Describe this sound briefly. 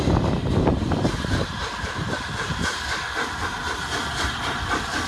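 The LNER A3 Pacific steam locomotive Flying Scotsman, a three-cylinder engine, working under steam as it approaches and draws level.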